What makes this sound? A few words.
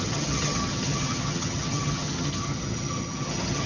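reversing alarm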